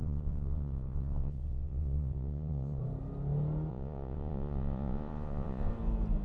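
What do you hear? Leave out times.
Toyota GR86's naturally aspirated 2.4-litre flat-four engine under acceleration.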